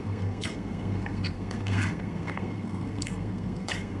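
A person chewing a mouthful of chicken biryani rice with the mouth closed, with soft wet mouth clicks scattered through, the sharpest about four seconds in. A steady low hum runs underneath.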